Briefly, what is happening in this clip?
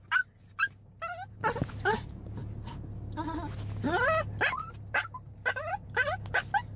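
Seven-year-old chihuahua whining and yelping over and over, short high cries that mostly rise in pitch, like a puppy's. It is separation distress: he is crying for his owner.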